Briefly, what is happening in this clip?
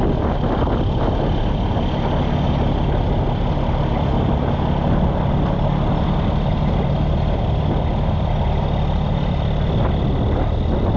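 Heavy wrecker's diesel engine running steadily under way.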